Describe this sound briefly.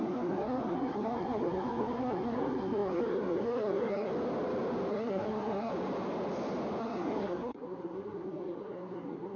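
Madrid Metro electric train pulling away, its traction motors whining as they slowly rise in pitch over a loud rush of wheel and track noise.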